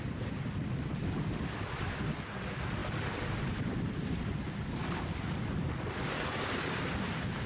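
Water rushing and splashing along the wooden hull of a ketch under sail, with wind buffeting the microphone. The hiss of the bow wave swells and eases several times, then drops off suddenly near the end.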